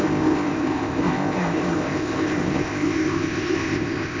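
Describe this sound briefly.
Steady hum of a camera drone's motors and propellers in flight, heard from on board.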